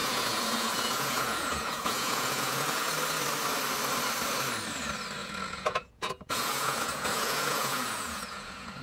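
Angle grinder with a cutting disc running through thick steel plate on a homemade cutting slider: a faint, steady hiss that drops out twice briefly a little after the middle and fades near the end, followed by a sharp metal clink.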